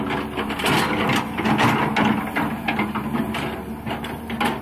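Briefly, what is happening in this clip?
Kobelco hydraulic excavator working soil.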